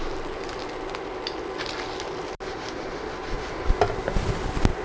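Halved boiled eggs frying quietly in oil in a pan. A few knocks and one sharp click near the end come from the spatula and pan being handled.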